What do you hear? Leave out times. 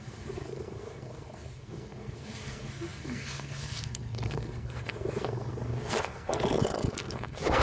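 A domestic cat purring steadily, held right up against the microphone.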